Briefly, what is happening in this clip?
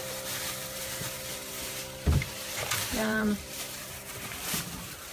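Stovetop pot of water at a rolling boil with crabs in it, bubbling and hissing with many small pops, the water brought back to the boil to cook the crabs.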